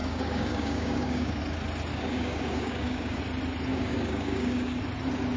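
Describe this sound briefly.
Diesel engine of a Hyundai Mighty EX8 vacuum sewage-suction truck idling steadily, a low, even hum.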